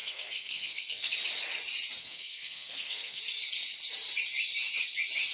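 Swiftlets twittering: a dense, continuous, high-pitched chatter of many rapid chirps.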